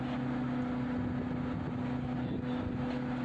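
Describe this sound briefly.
Steady hum of running plant-room machinery, a constant low drone with a strong even tone.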